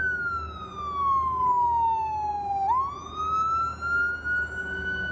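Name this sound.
fire truck siren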